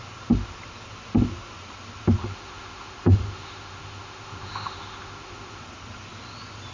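Kayak paddle strokes on a Jackson Journey 14 kayak, picked up through the hull by the camera mounted on it: four dull thumps about a second apart, then quieter gliding with one faint knock.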